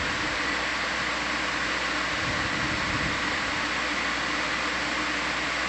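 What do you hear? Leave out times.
Steady hiss of an open control-room audio feed with a faint high whine.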